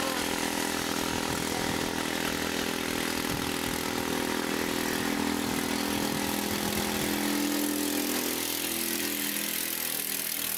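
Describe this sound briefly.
Single-cylinder 13.5 HP (405 cc) longtail boat engines, converted to run on LPG, running hard at high revs.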